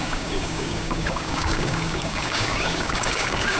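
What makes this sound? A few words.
fish splashing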